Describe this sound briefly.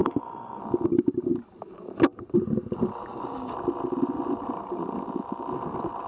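Underwater sound during a pole-spear dive: a steady drone of several held tones over churning, gurgling water, with scattered sharp clicks.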